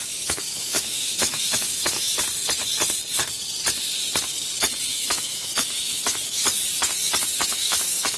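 A small 3D-printed three-servo hexapod robot walking. Its legs click at an uneven pace, about two or three clicks a second, over a steady high hiss.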